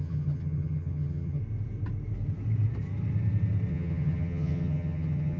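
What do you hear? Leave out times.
Claas Axion 850 tractor engine running steadily with a Kuhn Varimaster reversible plough in tow.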